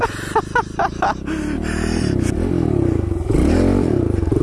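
Kawasaki KLX110L pit bike's small single-cylinder four-stroke engine revving up and down under riding, getting louder about two seconds in and climbing again about three and a half seconds in.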